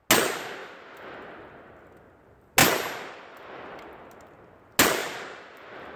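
Three shots from a cap-and-ball black powder revolver loaded with Triple Seven black powder substitute, about two and a half seconds apart. Each shot is followed by an echo fading over about two seconds.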